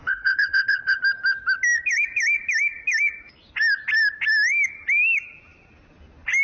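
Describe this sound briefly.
Bird calls imitated by blowing on a leaf held between the lips: loud, shrill chirps and warbling whistles, in short phrases of quick rising and falling notes with a few held tones and brief pauses between phrases.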